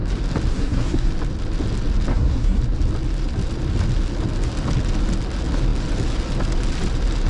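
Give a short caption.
Steady heavy rain on a car's roof and windshield, heard from inside the cabin, mixed with the hiss of tyres and road noise on a wet freeway.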